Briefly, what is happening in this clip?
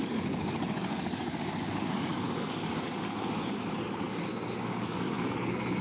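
A helicopter running nearby.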